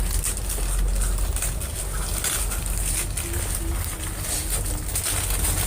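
Scattered light taps and rustles over a low steady hum, from people moving about and handling a wooden coffin on ground covered in dry leaves.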